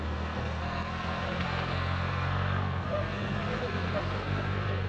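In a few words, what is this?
vehicle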